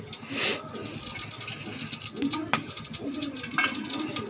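Whole spices (bay leaf, cloves, cinnamon, star anise) frying gently in sesame oil in a steel pan, giving a faint sizzle with scattered small pops and crackles and a brief hiss about half a second in.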